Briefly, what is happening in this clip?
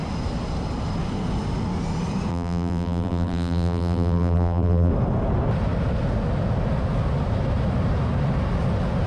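F/A-18 Super Hornet jet engines running at high power, a loud steady roar.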